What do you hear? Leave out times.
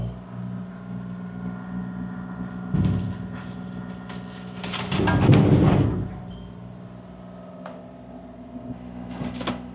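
A machine's engine running steadily while wood cracks, splinters and crashes in repeated loud bursts, as of a wooden shed being broken down.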